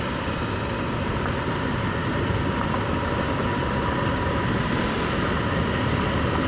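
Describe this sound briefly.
Motorcycle engine running steadily while riding along a loose gravel road, with the noise of the tyres on the gravel.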